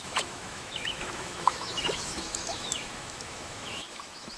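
Birds chirping and calling in short phrases over a steady outdoor hiss, with a few sharp clicks.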